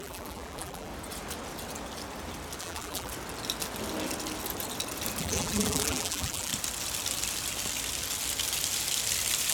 An eddy of wind formed at a street corner in Vinohrady (Prague) sets the dry leaves collected there into a phantom dervish.